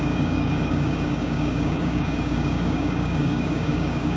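Steady low hum with a faint hiss and a thin, high, steady whine: the background noise of the voice-over recording between spoken lines.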